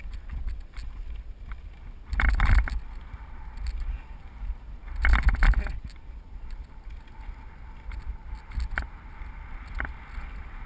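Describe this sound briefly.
Cyclocross bike rolling down a dry, gravelly singletrack: steady tyre and rushing noise with the bike rattling and clattering over bumps and stones, and a handful of louder jolts spread through.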